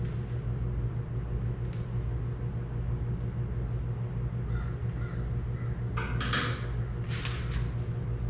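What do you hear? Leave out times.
Scattered metallic clinks and clicks of hand work on a tractor engine over a steady low hum.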